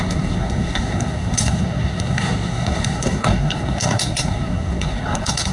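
Handling clicks of a Sanwa YX-361TR analog multimeter: one sharp knock a little under three and a half seconds in as it is set on the bench, then quick clicks of its rotary range switch being turned through its detents, and two more clicks near the end.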